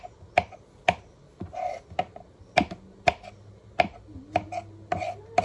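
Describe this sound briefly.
Small kitchen knife slicing button mushrooms on a plastic cutting board.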